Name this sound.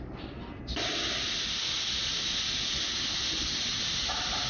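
air hiss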